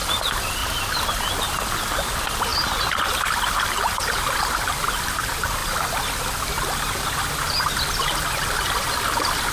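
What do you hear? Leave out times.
Steady rush and trickle of river water over a stony bank, broken by a few short sharp knocks or clicks.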